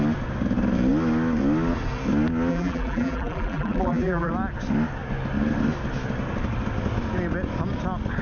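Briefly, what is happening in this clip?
2017 KTM 250 EXC two-stroke dirt bike engine being ridden hard, its pitch rising and falling continually as the throttle is opened and closed.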